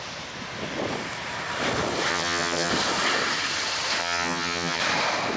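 Airbus A320 jet engines running on the landing rollout, a rushing jet noise that builds about one and a half seconds in and then stays loud, typical of reverse thrust slowing the aircraft after touchdown. Wind buffets the microphone.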